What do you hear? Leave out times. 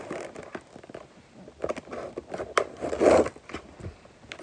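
A cardboard product box being handled and worked open by hand.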